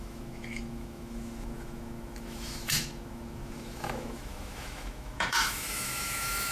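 A sharp click about three seconds in; then, near the end, a clack as the foot pedal is pressed and the Marathon micromotor handpiece starts spinning with a steady whine.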